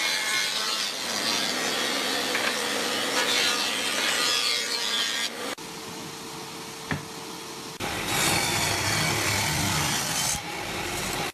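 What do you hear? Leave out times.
Industrial thickness planer running with boards fed through it: a loud, continuous cutting noise of wood being planed, with short dips between boards.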